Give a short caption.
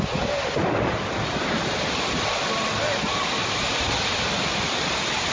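Thunderstorm: heavy rain pouring down steadily.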